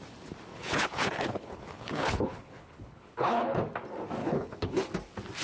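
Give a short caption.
Metal clinking and rattling of braided stainless supply hoses and valve fittings being handled under a sink cabinet.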